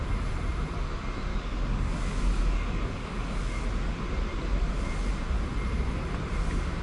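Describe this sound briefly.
Outdoor ambience of steady low traffic rumble.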